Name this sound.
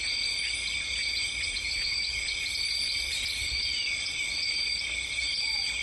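insects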